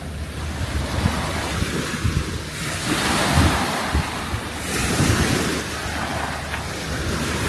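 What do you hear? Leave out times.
Small waves breaking and washing up a coarse, shell-grit beach.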